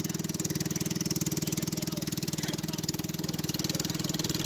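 Motorised bangka's engine running steadily under way, a low, rapid, even pulse that does not change in speed.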